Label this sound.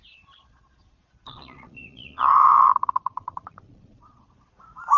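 zebra dove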